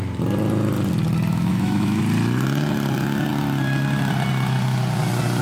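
Suzuki Katana 4x4 engine pulling under load on a dirt trail. Its pitch rises and falls over the first few seconds, then holds steady.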